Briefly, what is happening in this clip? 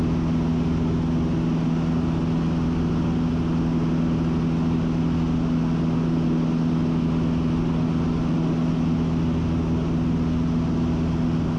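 Cessna 150's Continental O-200 four-cylinder engine and propeller running steadily in flight, heard from inside the cabin as a loud, even drone with a constant low hum.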